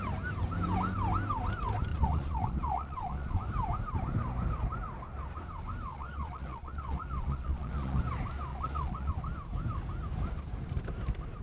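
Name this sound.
siren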